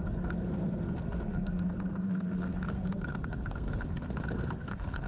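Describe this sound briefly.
Detroit Electric Bike Company Rebel Wagon, a fat-tyre electric cargo bike, riding along a concrete sidewalk: a steady rumble of its 4-inch tyres and the wind, with a steady high whine over it throughout.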